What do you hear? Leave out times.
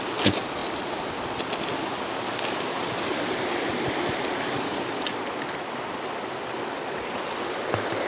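Small mountain creek cascading over rocks: a steady rush of running water.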